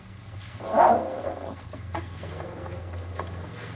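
Very young standard Poodle puppies squealing and whimpering: one loud short squeal about a second in, then fainter whimpers, over a steady low hum.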